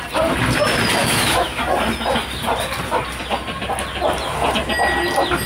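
Mouth sounds of eating rice and curry by hand: chewing and lip smacks, heard as many short wet clicks.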